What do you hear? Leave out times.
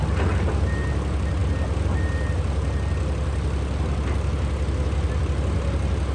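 Diesel engines of Komatsu earthmoving machines, a crawler bulldozer and an excavator, running steadily at low revs, with a few sharp metallic clanks now and then.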